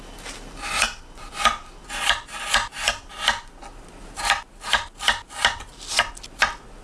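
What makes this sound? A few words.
knife chopping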